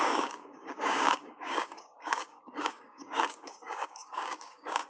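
A woman chewing a mouthful of hard block ice coated in matcha powder. Two loud crunches come in the first second and a half, then a quick run of short, sharp crunches about three a second as the ice is broken up between the teeth.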